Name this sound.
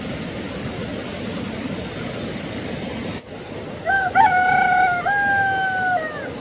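rooster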